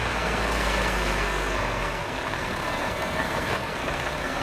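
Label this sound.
dump truck engine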